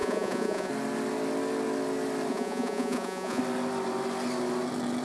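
A police-car drag racer doing a burnout: its engine is held at steady high revs while the rear tyres spin and smoke. The pitch sags slightly partway through.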